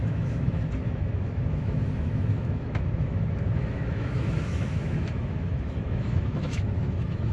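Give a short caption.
A truck's diesel engine running with road noise while driving slowly.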